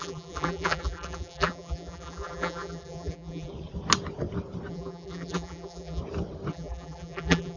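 Scattered light clicks and taps from handling the plastic and metal parts of a cassette recorder and pulling wire connectors off its circuit board, over a steady faint hum.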